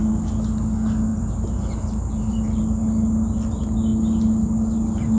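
Steady high-pitched insect chorus in the riverside vegetation, with a few short bird chirps over it. A low steady hum that breaks off briefly now and then runs underneath.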